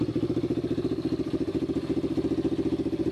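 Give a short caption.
Yamaha Timberwolf 250 ATV's air-cooled four-stroke single-cylinder engine idling steadily.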